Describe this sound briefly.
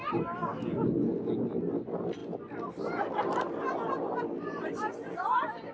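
Boat passengers chattering and exclaiming over one another, several voices at once whose pitch rises and falls excitedly.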